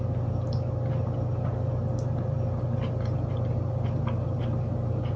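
A person chewing a mouthful of soft zucchini noodles in marinara sauce: small, irregular, faint wet clicks, over a steady low hum.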